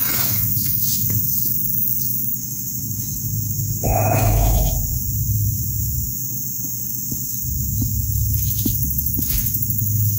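Domestic tabby cat purring while being stroked: a low rumble that comes and goes in long stretches, with one short higher sound about four seconds in.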